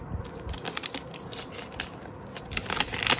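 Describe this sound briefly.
Foil booster-pack wrapper crinkling and tearing as it is ripped open. The crackling comes in two bouts.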